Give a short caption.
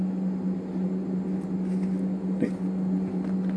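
Steady low electrical hum throughout, with a few faint soft knocks and rustles as a kitten and a hand scuffle in a fabric vest.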